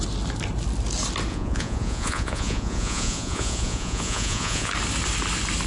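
Foil packet of cookie mix crinkling and crackling as it is opened and handled, with the dry mix pouring out of it into a glass bowl near the end.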